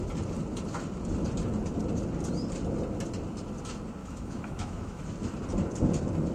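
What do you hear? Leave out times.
Thunder rolling in long, low rumbles that swell and die away several times during a thunderstorm, over steady rain.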